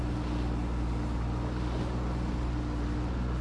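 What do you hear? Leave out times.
Inflatable boat's engine running steadily, with water washing along the hull and wind on the microphone.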